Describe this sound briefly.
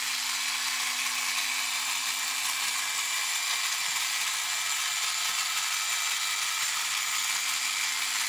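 Toy desktop robot vacuum running: its small 3-volt motor spins the fan up through a gear train with a steady, high whirr and a constant low hum underneath. The robot drives across the table the whole time.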